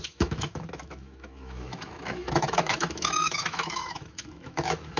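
A Beyblade is ripped off a ripcord launcher into a plastic stadium at the start, then two Beyblade spinning tops, a bootleg Xiphoid Xcalibur and a Hasbro Fierce Achilles, whir and clash against each other and the stadium walls, with sharp clacks and a stretch of rapid rattling collisions around the middle.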